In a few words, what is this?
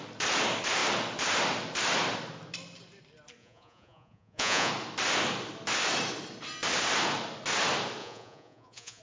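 pistol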